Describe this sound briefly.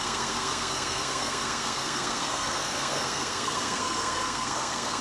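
A sawmill band saw cutting a teak log: a loud, steady rushing whine from the blade running through the wood, with a high ringing tone.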